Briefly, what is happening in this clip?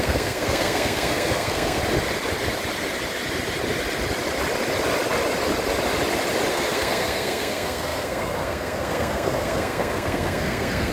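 Sea surf breaking and washing up a dark sand-and-pebble beach, a steady rush that swells and eases, with wind rumbling on the microphone.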